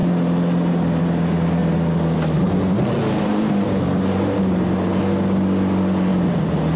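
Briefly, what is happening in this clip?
Honda CRX engine heard from inside the cabin, running steadily at moderate revs.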